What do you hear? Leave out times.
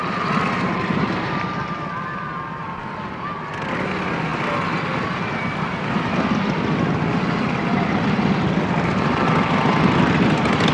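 Noisy outdoor location sound of motorcycle and car engines running, with indistinct crowd voices.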